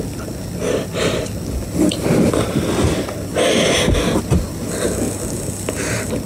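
A boy breathing during push-ups, short puffing breaths every second or so, heaviest about three and a half seconds in, with a couple of soft thumps just after.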